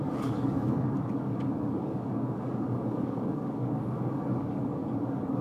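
Steady low rumble of a car cabin on the move: engine and road noise heard from inside the car.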